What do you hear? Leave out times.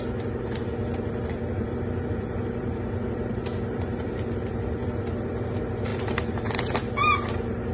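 Wrapping paper crinkling and rustling in short bursts as a small plush dog toy is wrapped.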